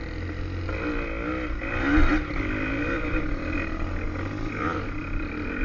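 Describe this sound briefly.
1985 Yamaha IT200's two-stroke single-cylinder engine being ridden, its pitch rising and falling over and over as the throttle is worked, with scattered knocks and rattles from the bike over rough ground.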